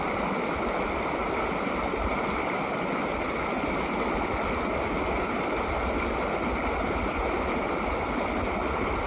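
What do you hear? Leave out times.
Shallow snow-melt mountain creek babbling steadily over rocks.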